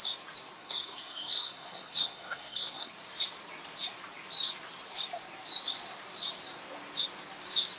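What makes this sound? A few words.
bird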